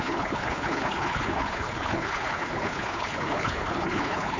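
Water spilling steadily through the lock gates and splashing into the lock chamber, a continuous rushing trickle.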